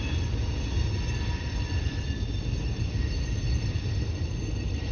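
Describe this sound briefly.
Freight train moving with a steady low rumble, with high-pitched steel wheel squeal that comes and goes.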